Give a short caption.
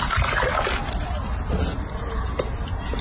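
Soapy water sloshing and splashing in a washbasin as hands scrub and rinse a baby monkey, in irregular small splashes.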